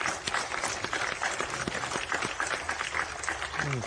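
A congregation applauding, many hands clapping irregularly, thinning out near the end.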